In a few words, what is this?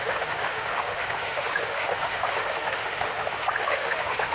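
aquarium water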